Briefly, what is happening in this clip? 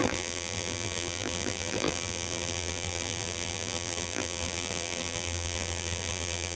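Steady recording hiss with a low hum that comes and goes, broken by a dozen or so short sharp clicks.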